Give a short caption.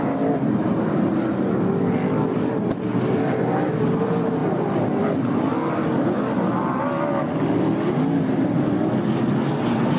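Winged dirt-track sprint cars' V8 engines running at racing speed, loud and continuous. Several engine notes overlap, their pitch rising and falling as the cars go through the turns.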